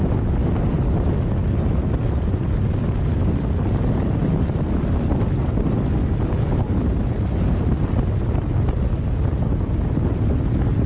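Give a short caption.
Steady rush of wind buffeting the microphone over the low rumble of a vehicle driving along the road.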